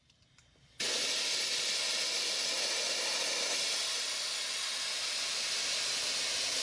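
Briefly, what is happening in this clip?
Compressed-air blow gun hissing as it blows water off a wet-sanded paint panel to dry it. A short blast comes first.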